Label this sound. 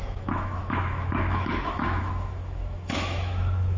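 tennis racket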